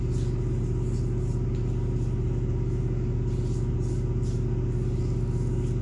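Steady low hum throughout, with faint short scratchy strokes of fingertips rubbing over freshly shaved stubble on the face and neck, feeling for how close the shave is.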